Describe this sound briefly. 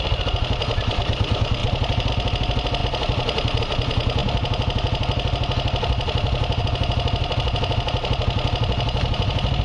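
Vintage motorcycle engine running.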